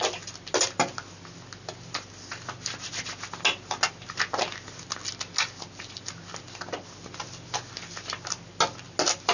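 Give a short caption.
Hands working wet hair during a shampoo at a wash basin, close to the microphone: quiet, irregular soft squishes, taps and rubbing.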